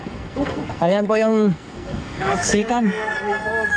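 Men's voices shouting long, drawn-out calls while moving the boat by hand, with several voices overlapping in the second half.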